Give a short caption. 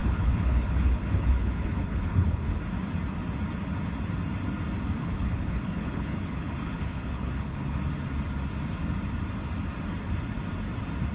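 Steady low rumble of a car's tyres and engine heard from inside the cabin while driving, with a brief louder bump late on.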